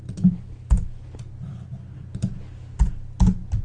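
Computer keyboard typing: about ten keystroke clicks, spaced irregularly and bunched near the end, over a steady low hum.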